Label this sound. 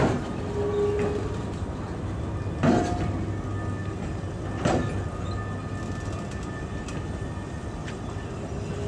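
electric locomotive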